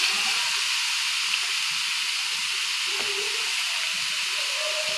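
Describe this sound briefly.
Seasoned meat sizzling on a hot electric grill plate, a steady hiss.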